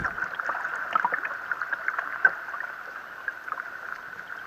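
Underwater sound picked up by a submerged camera: a steady, thin high hum with many small scattered clicks and pops of water and bubbles.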